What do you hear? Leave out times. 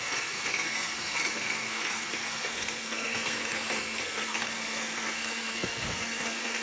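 Electric mixer running steadily, its beaters churning cream cheese and butter in a stainless steel bowl while making icing, with a steady motor hum.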